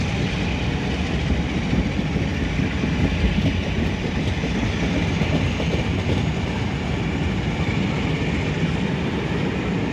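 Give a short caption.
Rake of passenger coaches rolling past, wheels clicking over rail joints and pointwork in a steady run.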